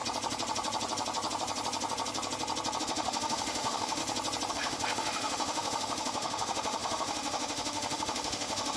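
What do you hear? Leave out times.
Air compressor running steadily, supplying a paint spray gun that hisses as it sprays.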